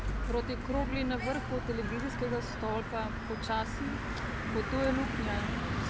cankarjeva cesta, ljubljana - street reading-fragment 2
this sonorous fragment is part of Sitting by the window, on a white chair. Karl Liebknecht Straße 11, Berlin, collection of 18 "on site" textual fragments ... Ljubljana variation
Secret listening to Eurydice 10, as part of Public reading 10